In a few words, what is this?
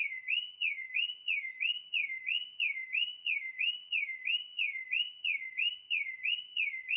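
car alarm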